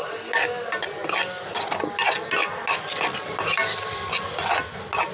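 A utensil stirring chopped onions in a metal kadai: irregular scrapes and clinks against the pan, several a second, over a faint sizzle of the onions frying in oil.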